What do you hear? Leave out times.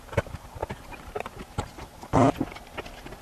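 Desoldering work on a circuit board with a spring-loaded solder sucker: scattered light clicks and taps of tools and components.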